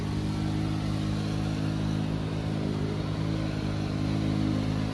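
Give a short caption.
ATV engine running under steady throttle, its pitch held nearly constant, while the wheels spin in deep mud and throw it up.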